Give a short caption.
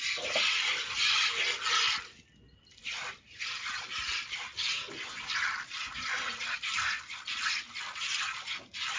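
Hand-milking a Beetal goat.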